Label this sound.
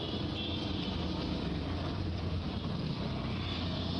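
traffic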